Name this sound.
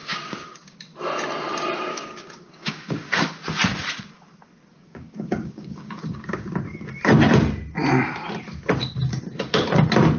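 rivet gun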